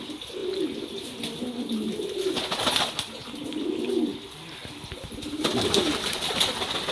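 Reversewing Pouter pigeons cooing: a run of low, warbling coos, one after another.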